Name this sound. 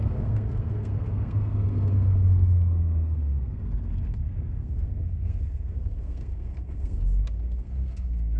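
vehicle engine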